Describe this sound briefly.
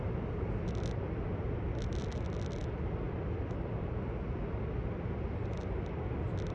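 Cabin noise of a CR400BF Fuxing high-speed electric multiple unit running on the line: a steady low rumble of running gear and airflow with scattered light clicks.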